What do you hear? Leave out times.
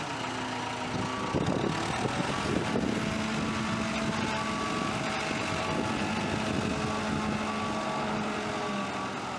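Telehandler's Cummins B3.9 four-cylinder diesel running under way, its pitch rising and falling as it drives and manoeuvres.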